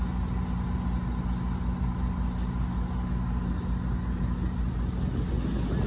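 Engine drone of a 52-foot Ocean yacht running under way: a steady low hum with water rushing along the hull. It drops in level and thins out about five and a half seconds in.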